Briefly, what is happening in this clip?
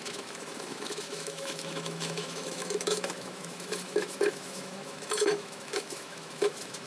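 Kitchen scissors snipping through sheets of lavash flatbread: a string of short, sharp snips at irregular spacing, with the papery rustle of the bread being handled.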